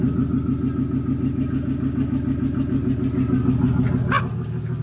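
BMW M52 straight-six in an E36 running steadily on its first start after an engine swap, with a fast, even exhaust pulse. It is really loud because it runs on an open header with no exhaust.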